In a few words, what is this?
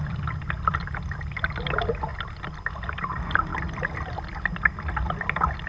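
kayak paddling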